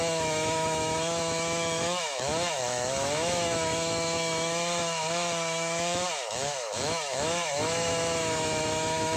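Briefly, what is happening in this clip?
Stihl MS 382 two-stroke chainsaw running at high revs while ripping gmelina (white teak) wood lengthwise, its pitch dipping over and over as the chain bogs under load.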